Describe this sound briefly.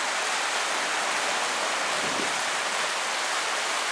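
Whitewater cascading through a narrow rock gorge, a steady rushing of falling water.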